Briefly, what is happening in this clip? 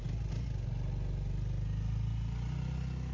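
Steady low engine and road rumble of a moving vehicle, heard from on board.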